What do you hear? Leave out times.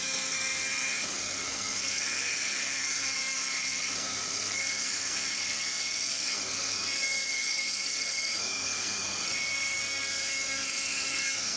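Handheld electric rotary engraving tool running with a high steady whine, its small bit grinding a frosted design into a glass tumbler.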